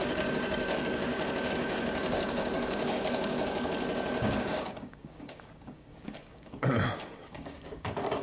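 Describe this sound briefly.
Brother ST150HDH sewing machine running steadily at speed with a constant motor whine as it stitches an automatic one-step buttonhole.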